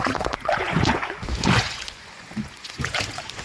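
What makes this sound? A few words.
outboard motor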